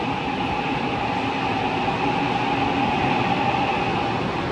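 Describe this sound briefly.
Seoul Subway Line 6 train approaching through the tunnel to run through the station without stopping: a rumble growing louder, with a steady whine over it.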